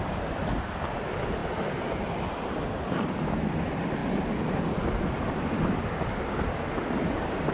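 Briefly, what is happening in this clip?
Mountain stream rushing over rocks, a steady, unbroken roar of water.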